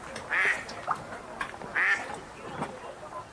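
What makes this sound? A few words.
duck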